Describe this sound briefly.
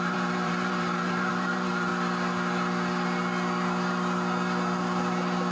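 Steady electrical hum with a hiss underneath, from old videotape footage played back on a TV: several constant low tones that do not change, and no voices.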